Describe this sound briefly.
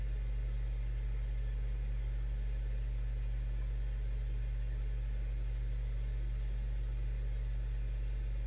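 Steady low hum of the Ninja grill running, its fan motor droning without change.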